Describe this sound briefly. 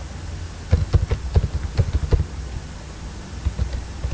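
Computer keyboard typing.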